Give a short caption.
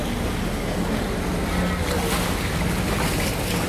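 Boat engines droning steadily with churning water and wash as a vaporetto water bus passes close alongside; wind buffets the microphone.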